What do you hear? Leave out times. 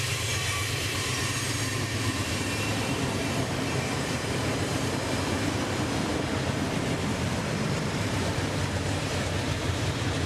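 Freight train of hopper wagons rolling past on a curve.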